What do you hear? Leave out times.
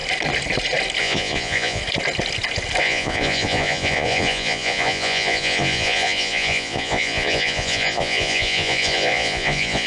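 Paddling a racing canoe at speed: water splashing from the paddle strokes and rushing along the hull, with frequent sharp splashes and drips close by.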